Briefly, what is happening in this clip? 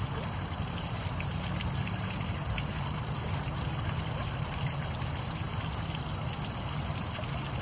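Small garden rock waterfall: water spilling steadily over a stone ledge and splashing into the pool below, with a low rumble under the splashing.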